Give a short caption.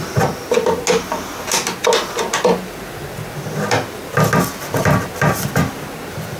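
Irregular knocks, taps and clicks of wooden panels and fittings being handled and fastened by hand while a wooden cat-litter cabinet is assembled, with some rubbing in between.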